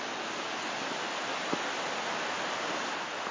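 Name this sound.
waterfall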